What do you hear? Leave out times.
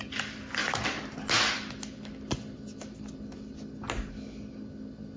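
A few sharp plastic clicks as a Toyota Sienna key fob's casing is snapped shut.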